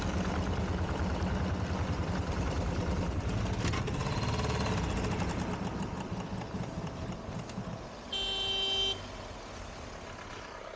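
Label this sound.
vehicle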